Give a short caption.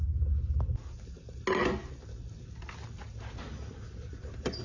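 Cookware being handled.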